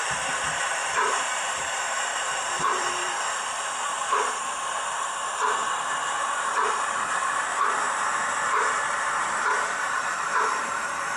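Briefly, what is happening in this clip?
Bachmann 9F model steam locomotive's Zimo sound decoder playing steam sound through a small speaker: a steady hiss with slow exhaust chuffs that quicken steadily as the loco gathers speed.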